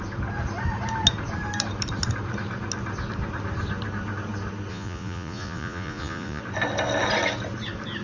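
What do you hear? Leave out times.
Chickens clucking and calling in the background.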